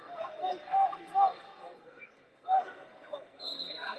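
Short shouted calls from voices in a large wrestling arena, in bursts of a few syllables, over steady hall background noise; a brief high tone sounds near the end.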